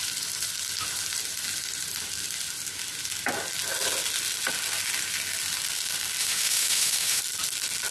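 Carrot-and-onion patties shallow-frying in a little oil in a nonstick pan, sizzling and crackling while a spatula turns them one by one. The sizzle grows louder from about halfway through, and the spatula knocks lightly on the pan twice, about three and a half and four and a half seconds in.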